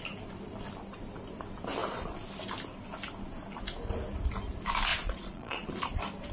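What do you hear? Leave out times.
Eating sounds: fingers mixing rice and curry on metal plates, with chewing, scattered clicks and lip smacks. Under them runs a steady high chirring of crickets.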